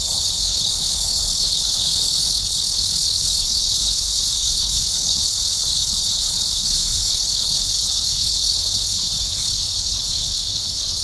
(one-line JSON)
{"title": "1-4號生態埤塘, Taoyuan City - eco-park", "date": "2017-07-05 16:42:00", "description": "eco-park, Cicadas, Birds, Traffic sound", "latitude": "24.98", "longitude": "121.29", "altitude": "108", "timezone": "Asia/Taipei"}